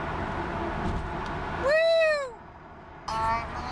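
Steady car road noise while driving, then a single loud 'whoo' from a person's voice about two seconds in, rising then falling in pitch. After a short quieter gap, near the end, a man starts singing through a hand cupped over his mouth.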